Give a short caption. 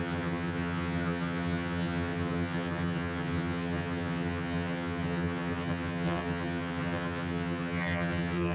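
Sliced potatoes and onions frying in butter in a pan on a portable gas burner, over a steady low hum.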